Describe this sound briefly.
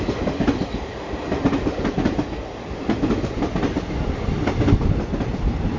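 Passenger train coaches rolling past, their wheels clattering rhythmically over the rail joints.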